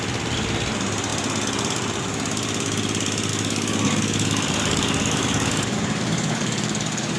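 Diesel engines of road-works machinery running steadily, growing a little louder and higher for a few seconds mid-way.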